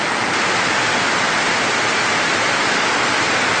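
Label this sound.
rain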